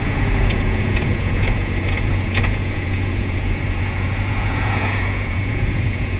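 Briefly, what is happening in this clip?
Wind buffeting and engine rumble on a motorcycle-mounted camera at road speed, growing gradually quieter as the bike slows.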